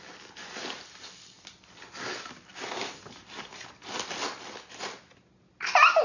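Plastic snack pouch crinkling as it is handled and shaken, in a run of short rustles. Near the end, a short, loud child's squeal that falls in pitch.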